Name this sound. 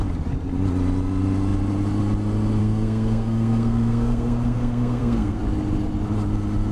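motorcycle engine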